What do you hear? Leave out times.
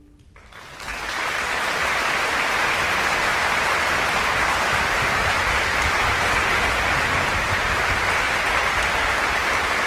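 A concert hall audience applauding.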